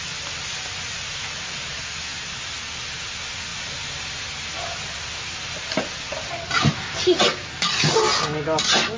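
Sliced onions sizzling steadily in a metal wok. About five and a half seconds in, a metal spatula starts stirring them, scraping against the pan in a run of quick, loud strokes.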